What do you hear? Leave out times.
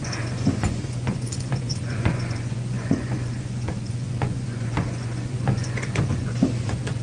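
Treadmill running with a steady low motor hum, with irregular sharp clicks and ticks over it.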